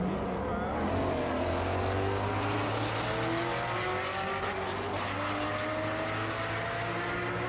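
A Ford Mustang and a Chevrolet Corvette race each other at full throttle in a roll race. Their engines run loud and steady, and the pitch climbs slowly and continuously as they accelerate.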